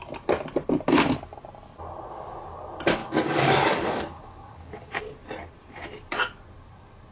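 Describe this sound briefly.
Small plastic miniature toy-kitchen pieces being handled: light clicks and taps.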